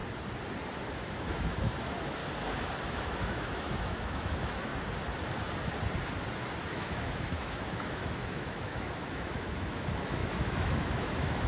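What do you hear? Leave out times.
Ocean surf washing in and out around the pier pilings, a steady rushing hiss with a few heavier surges. Wind gusts buffet the microphone now and then.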